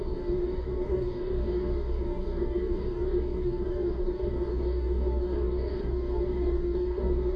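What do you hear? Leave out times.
Loud, steady rush of air through an indoor skydiving vertical wind tunnel's flight chamber, with a deep rumble and a constant hum from the tunnel's fans.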